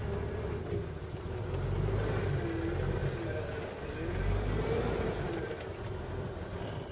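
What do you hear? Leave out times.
Jeep engine running at low speed as the Jeep crawls over a dirt trench, its low rumble rising and falling with the throttle.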